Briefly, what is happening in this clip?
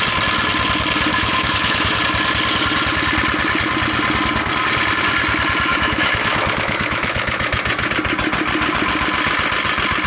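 1938 International Harvester LB 3-5 hp hopper-cooled, single-cylinder stationary engine running steadily after starting, with a rapid, even beat that does not let up.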